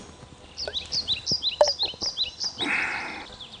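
A small bird singing a quick series of short, high chirps that each slide down in pitch, starting about a second in and lasting about two seconds. A brief soft rustle follows near the end.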